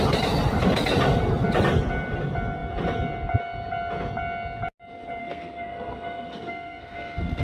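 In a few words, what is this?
train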